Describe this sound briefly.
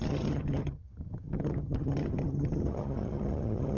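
Strong wind buffeting the microphone in gusts.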